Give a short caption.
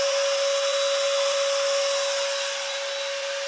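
Paint Zoom portable electric spray gun (650 W) running while spraying water: a steady motor whine over a constant rush of air and spray.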